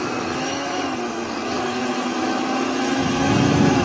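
Propellers of a twin-propeller VTOL flying-wing model aircraft droning faintly and steadily in airplane-mode flight as it comes in to land, growing a little louder near the end as it approaches.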